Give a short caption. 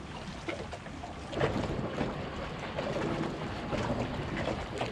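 Choppy water lapping and slapping against a small skiff's hull and the bridge pilings, in irregular splashes, with wind buffeting the microphone. No motor is running.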